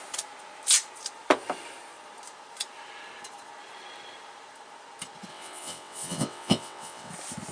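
Thin metal dryer duct tube being handled, giving a few sharp clinks and taps in the first couple of seconds and again later on, with soft handling noise between.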